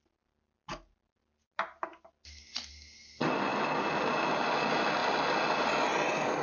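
A few small metal clicks from rusty springs and trigger parts being handled. Then a gas torch: a faint hiss of gas, a click, and a pop as the flame lights about three seconds in, followed by the flame's steady hiss.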